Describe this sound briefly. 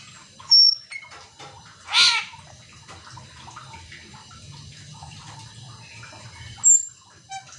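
Asian glossy starling (cucak keling) singing in irregular bursts.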